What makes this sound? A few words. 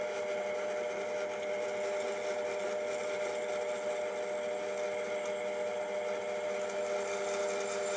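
drill press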